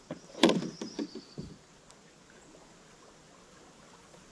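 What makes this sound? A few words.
canoe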